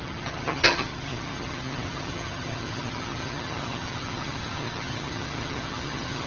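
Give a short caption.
Steady machine hum with several fixed tones and a strong low drone, unchanging throughout.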